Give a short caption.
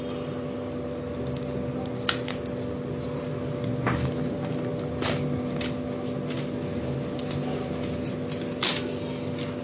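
Handling of a new phone's paper and plastic packaging: short crinkles, rustles and sharp clicks as the protective sleeve is peeled off the phone.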